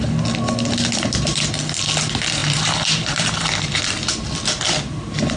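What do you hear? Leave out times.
Foil Pokémon booster pack wrapper being torn open and crinkled.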